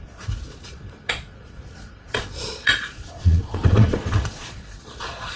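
Plastic cling film being handled and pressed over a glass baking dish: light crinkling, a few sharp clicks and soft knocks against the dish.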